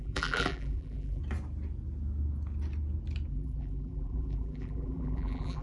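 Kitchen handling noises around a plastic jar: a short clatter about half a second in as its screw lid comes off and is set down, then a few faint knocks, and near the end faint scraping as a wooden ladle dips into the jar. A low steady hum runs underneath.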